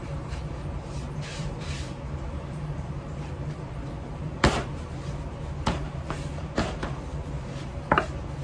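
Thin wooden rolling pin rolling out pancake dough on a floured wooden board, with several sharp wooden knocks from about halfway through, the first the loudest, as the pin and hands hit the board. A steady low hum runs underneath.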